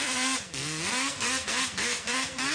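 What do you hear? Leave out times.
Two-stroke off-road motorcycle engines revving hard, the pitch climbing and falling constantly.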